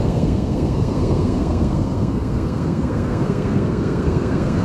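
Surf washing up a sandy beach, with wind rumbling on the microphone: a steady rushing noise.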